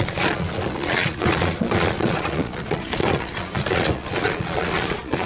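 Paper towel rustling in quick, irregular strokes as a cat paws sheets off the roll on its holder.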